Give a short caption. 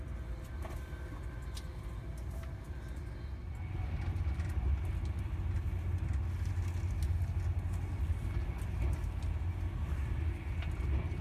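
Steady low rumble of a Class 390 Pendolino electric train running along the line.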